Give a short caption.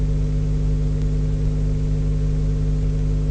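Steady electrical hum with a layer of high hiss, unchanging throughout, on an otherwise silent soundtrack.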